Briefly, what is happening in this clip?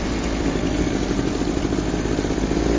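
Quad bike (ATV) engines running, the engine pitch rising and falling again and again as the throttle is opened and eased off, over a steady rumble.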